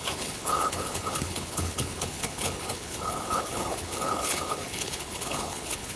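Fingers pressing a fibreglass rope gasket into glue in a wood stove door's groove: faint light taps, rubbing and small squeaks, with one sharper click about four and a half seconds in.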